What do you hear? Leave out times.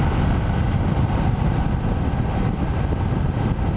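Motorcycle engine running at moderate revs, its note drifting gently up and down with the throttle, over a steady rush of wind and road noise.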